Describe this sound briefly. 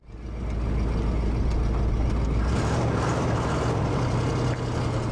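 1956 Buick Special's 322 cubic-inch Nailhead V8 running, heard in several separately cut shots.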